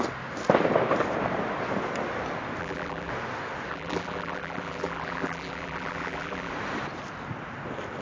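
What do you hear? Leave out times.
Firecrackers going off: scattered sharp cracks.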